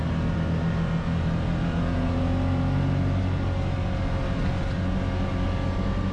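Engine of a small enclosed utility vehicle driving across lake ice, heard from inside its cab: a steady low drone whose pitch shifts a little partway through.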